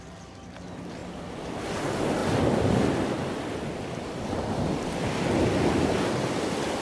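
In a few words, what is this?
wind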